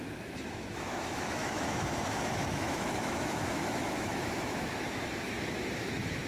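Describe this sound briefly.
Small sea waves breaking and washing up a pebble shore.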